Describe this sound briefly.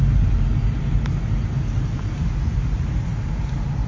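Steady low rumble of a car driving slowly, engine and road noise heard from inside the cabin.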